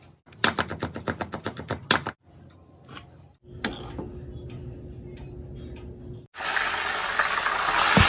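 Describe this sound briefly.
A run of rapid keyboard-typing clicks.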